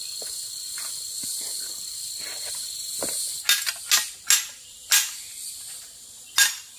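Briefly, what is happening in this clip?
Insects (cicadas or crickets) buzzing steadily in two high, even tones, with faint rustling of dry leaves.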